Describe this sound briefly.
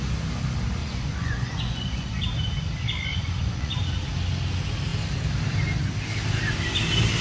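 Steady low outdoor rumble.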